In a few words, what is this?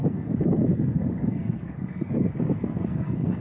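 wind noise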